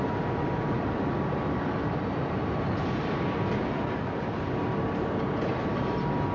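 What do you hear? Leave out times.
Loud, steady machinery noise of a foundry charge-feeding system with its rail cart, with a steady high-pitched whine throughout.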